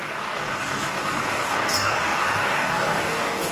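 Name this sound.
bus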